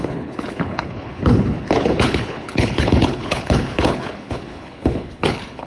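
Firecrackers bursting in a quick, irregular run of sharp bangs, some louder and some fainter, the loudest cluster between about one and a half and three and a half seconds in.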